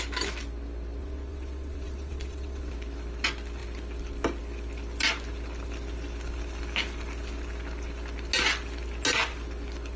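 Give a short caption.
A spoon stirring a pot of spicy seafood noodle soup, clinking and knocking against the pot at irregular intervals.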